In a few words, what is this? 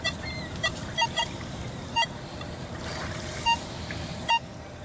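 metal detector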